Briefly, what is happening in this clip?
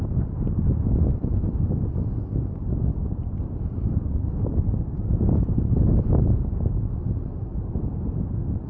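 Wind buffeting the microphone in gusts.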